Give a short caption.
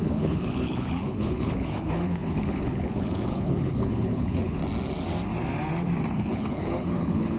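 Several car engines revving at once during a no-rules derby race, their pitches rising and falling and overlapping.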